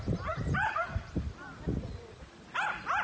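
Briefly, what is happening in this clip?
A dog barking repeatedly in short, high yaps.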